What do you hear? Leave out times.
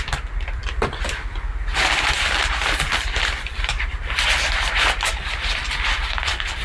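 Rustling of a nylon drawstring bag as gloved hands work it open around the football inside, in irregular swishes and small clicks, over a low steady hum.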